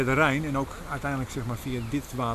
over het scheprad
molenaar Kees vertelt over het houten scheprad
Leiden, The Netherlands, 9 July, 15:45